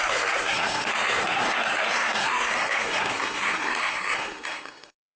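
Audience applause: dense, steady clapping that tapers a little and then cuts off abruptly near the end.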